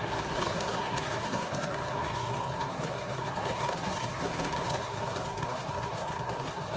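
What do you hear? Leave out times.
Ryobi leaf blower-vacuum running steadily in vacuum mode, drawing leaves up its tube into the bag: a continuous motor and fan whine whose pitch wavers slightly, over a rush of air.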